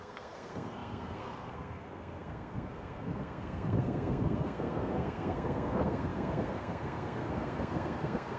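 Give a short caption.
Wind rushing over a roof-mounted camera's microphone, mixed with the car's tyre and road noise at highway speed.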